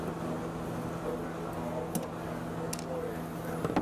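Steady low hum throughout, with a few light clicks and a sharper knock near the end, from a screwdriver and small screws being handled and set down.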